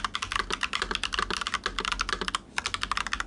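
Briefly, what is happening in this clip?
Typing on a Keychron V1, a 75% ABS plastic tray-mount keyboard, fitted with tactile Green Jacket switches and no silicone dampener: a fast, steady run of key clacks.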